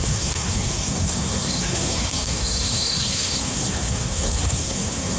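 Raw beef burger patties sizzling on the grill of a gas barbecue: a steady hiss with a few faint pops.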